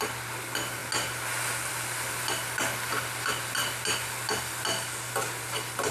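A metal spoon stirring diced onions in a stainless steel frying pan: irregular clinks and scrapes of the spoon against the pan, two or three a second and coming faster in the second half, over a faint sizzle of the onions frying.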